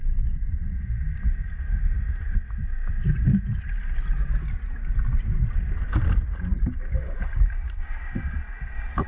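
Muffled underwater pool noise heard through a GoPro's sealed underwater housing: a dense low rumble of moving water with a faint steady whine running through it and a few soft knocks.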